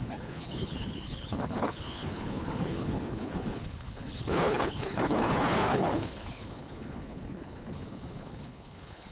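Wind buffeting a body-worn action camera's microphone during a fast ski descent, with skis hissing over soft snow. A louder rush of noise comes between about four and a half and six and a half seconds in, as the skier leans into a turn.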